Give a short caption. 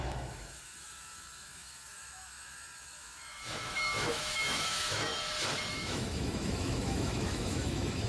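A train rushing past with a heavy rumble. After a quieter stretch, a steam locomotive's exhaust and steam hiss come in.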